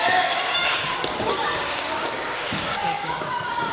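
Floorball play on an indoor court: sharp clicks of plastic sticks and ball on the hard floor under shouting voices of players and spectators, which swell about half a second in.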